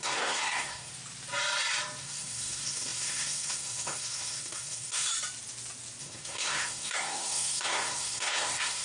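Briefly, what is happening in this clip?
Food sizzling on a hot Blackstone flat-top griddle.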